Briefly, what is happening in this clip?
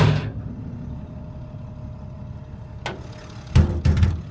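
International 4400 truck's DT466 turbo-diesel inline-six idling steadily.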